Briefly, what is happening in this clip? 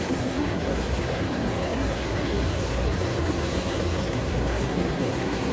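A train's cars rolling past close by: steady wheel-on-rail noise with faint irregular clicks.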